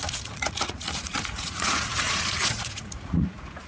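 Bubble wrap and paper crinkling and rustling as journal pages are handled, with scattered sharp crackles and a short low knock about three seconds in.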